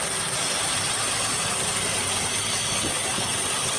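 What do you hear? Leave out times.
Tata transit mixer truck's diesel engine running steadily while the mixer drum turns.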